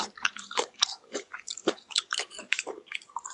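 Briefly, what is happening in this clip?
Close-miked chewing of crispy fried chicken.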